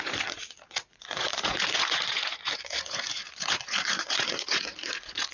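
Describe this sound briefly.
Clear plastic bags crinkling and rustling as strips of small zip-lock bags of diamond-painting drills are handled and packed into a larger plastic bag. The noise comes and goes.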